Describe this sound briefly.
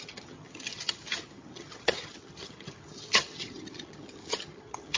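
Cardboard being torn and peeled off a block of cured expanding foam, with irregular sharp snaps and crackles as pieces rip and break away.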